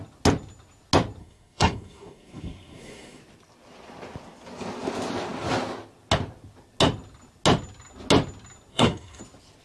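Small hammer tapping on a fitting in a Stihl 036 chainsaw's crankcase while a new oil pump and oil hose are being seated. There are three sharp taps, a pause filled with soft handling noise, then five more evenly spaced taps.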